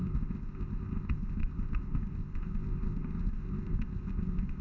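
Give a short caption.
Steady wind rush buffeting the microphone of a camera on a moving bicycle as it rides along a road, loud and unchanging throughout.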